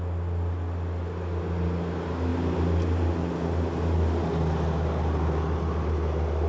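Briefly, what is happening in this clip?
A vehicle's engine running steadily, heard from inside the cabin.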